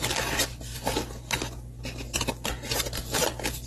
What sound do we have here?
Sound effects > Objects / House appliances
FOLYProp-Samsung Galaxy Smartphone Chinese Takeout Box, Open, Close Nicholas Judy TDC
A chinese takeout box opening and closing.
box, chinese, close, foley, open, Phone-recording, takeout